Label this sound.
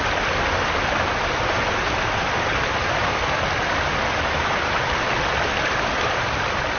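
flowing water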